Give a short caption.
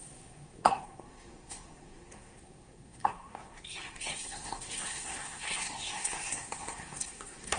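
A nonstick pan and a ceramic bowl knock together a few times.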